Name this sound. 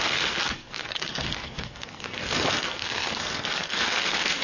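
plastic bag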